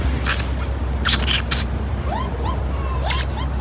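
Bush dogs giving a run of short, high rising squeaks, about seven in a second and a half, in the second half. Earlier come a few short hissy noises.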